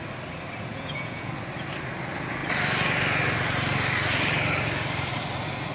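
Steady low hum of distant traffic, with a motor vehicle passing close by about two and a half seconds in, its noise swelling and then fading over about two seconds.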